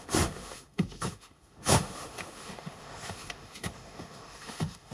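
Canvas of a Wild Land rooftop tent being tucked in by hand: a few short rustles and bumps, the loudest about two seconds in.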